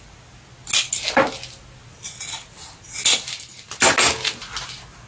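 A few sharp clicks and snaps with soft rustling as pieces of eco-leather upholstery material are picked up and handled at the sewing table, the loudest two about a third of the way in and near the end; the sewing machine is not running.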